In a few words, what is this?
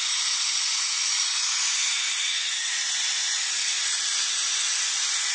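angle grinder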